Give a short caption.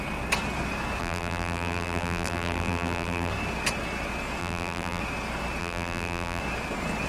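Level crossing alarm warbling with an even, repeating two-tone pattern as the crossing closes and the barriers lower.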